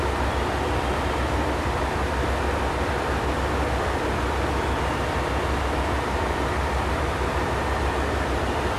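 Diesel railcars standing at a station platform with their engines idling: a steady low rumble with a hiss of noise over it.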